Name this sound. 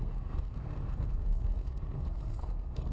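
car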